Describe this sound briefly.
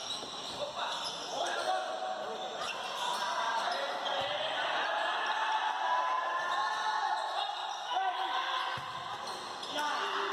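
Futsal ball being kicked and bouncing on a hard indoor court, a few scattered sharp knocks in a large hall, under steady shouting from players and onlookers.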